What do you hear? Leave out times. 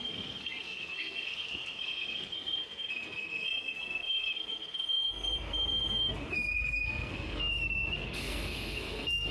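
Freight train of Network Rail open box wagons rolling past close by, its wheels squealing in high, shifting tones with scattered clicks.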